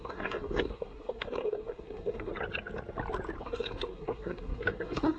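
Underwater ambience heard through the camera underwater: a dense, irregular crackle of short clicks over water noise, with a wavering hum underneath.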